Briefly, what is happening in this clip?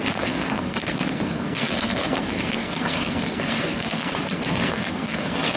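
17-day-old puppies squeaking and whimpering while they nurse.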